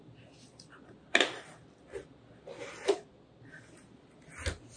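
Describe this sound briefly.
Cardboard box being handled and its lid lifted off.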